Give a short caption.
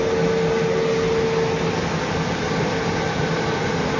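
CO2 laser cutter running a cutting job: a steady mechanical hum from its fans, air pump and gantry motors.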